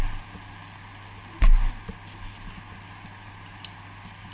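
Handling noise from a speedometer held in the hand: two dull knocks about a second and a half apart, then a few faint small clicks.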